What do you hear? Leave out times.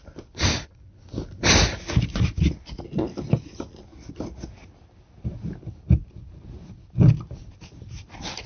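Scattered clicks, scrapes and rustles of Ethernet cable being worked up through a small hole in ceiling drywall with pliers.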